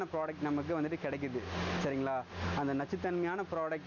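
A man talking in Tamil over a steady low hum.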